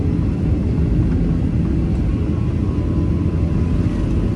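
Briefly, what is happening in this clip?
Cabin sound over the wing of a Boeing 737-900ER rolling on the ground: a steady low rumble from its CFM56-7B26 engines and the wheels on the pavement, with a faint steady whine above it.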